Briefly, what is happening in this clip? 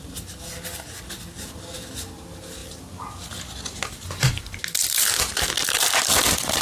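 Foil booster-pack wrapper crinkling as it is torn open and handled, in two loud spells.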